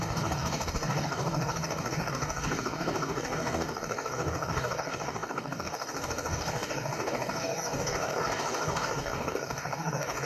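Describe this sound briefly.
Robinson R44 helicopter hovering close to the ground: its two-blade main rotor makes a rapid, even chop over the steady running of its piston engine, at a constant loud level.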